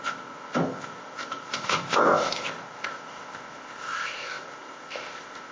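Kitchen knife slicing an apple on a wooden cutting board: a few sharp knocks of the blade on the board, and a louder crisp cut about two seconds in, then softer scraping strokes.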